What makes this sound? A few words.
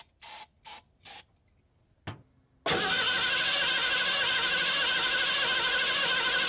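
car engine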